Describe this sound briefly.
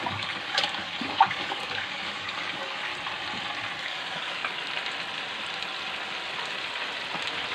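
Chicken drumsticks deep-frying in hot oil in an electric deep fryer's basket: a steady sizzle.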